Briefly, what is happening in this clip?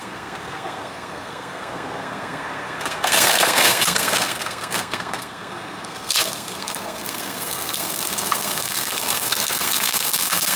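Dried fryums (coloured ring-shaped snack pellets) sizzling in hot oil in a mesh strainer dipped in a wok.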